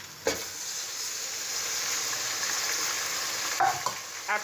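Parboiled tomatoes poured into hot oil with frying onion, crayfish and garlic. Sizzling starts suddenly about half a second in and settles into a steady hiss.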